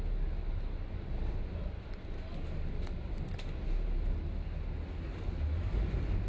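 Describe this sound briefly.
Steady low engine and road rumble inside a moving London double-decker bus, with a few light clicks and rattles.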